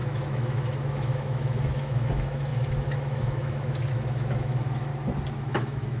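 Eggs sizzling and bubbling in hot oil in a stainless steel frying pan, over a steady low hum. A slotted spatula clicks against the pan a couple of times near the end.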